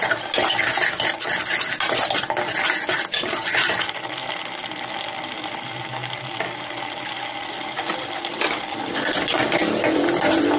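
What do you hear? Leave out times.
A metal ladle stirring a thick masala in a pressure cooker, with irregular scrapes and clinks of metal against the pot.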